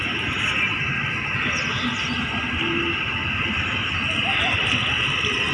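Steady, faint outdoor background hiss with no distinct event standing out.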